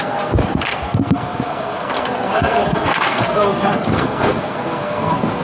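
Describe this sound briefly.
Several people talking over one another, with sharp metallic knocks and clanks from folding metal crowd-control barriers being handled.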